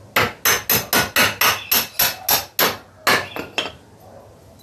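Hammer striking the wooden bench frame in quick succession: about a dozen sharp blows at roughly four a second, starting about half a second in and ending with two lighter taps.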